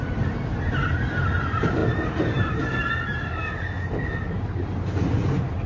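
Low, steady rumble of a semi truck and slow traffic, with a high squeal that wavers in pitch and fades out about four seconds in.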